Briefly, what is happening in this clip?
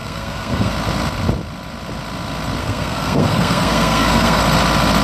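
Rotair portable diesel air compressor's Kubota diesel engine running steadily just after start-up, while the machine builds its internal pressures.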